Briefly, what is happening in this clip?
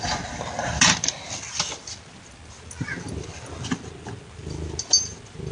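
Handling noise as something is pulled out to get pet food.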